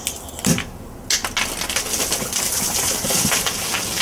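Champagne bottle uncorked: one sharp cork pop early on, followed by a few seconds of crackling fizz.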